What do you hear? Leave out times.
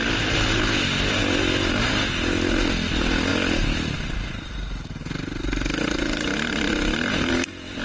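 2015 KTM 450 XC-F single-cylinder four-stroke dirt bike engine under way on a trail ride, rising and falling with the throttle, with wind and clatter on the helmet microphone.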